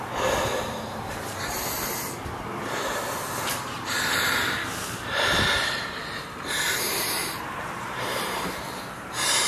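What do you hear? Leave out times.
A man breathing heavily close to the microphone, winded after climbing a long flight of tower stairs.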